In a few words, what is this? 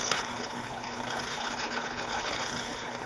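hammer, drill press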